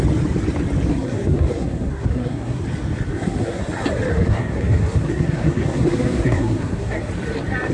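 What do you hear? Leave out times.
Strong gusting wind buffeting the microphone on a sailboat running before the wind, a low rumble that swells and eases with the gusts, over the rush of breaking waves and wake past the hull.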